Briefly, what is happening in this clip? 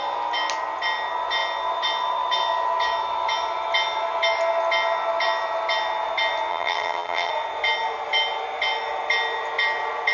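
Sound-equipped HO-scale Norfolk Southern diesel locomotives running under DCC.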